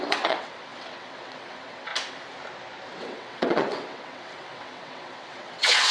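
Knocks and scrapes of a box-shaped canopy mold being handled and turned on a workbench: several short ones spaced a second or so apart, then a louder scrape of about half a second near the end.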